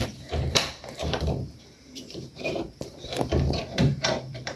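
Irregular light knocks, clicks and rubs of wooden furniture and a door being handled, with a door's lever handle worked near the end.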